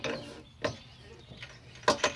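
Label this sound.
jack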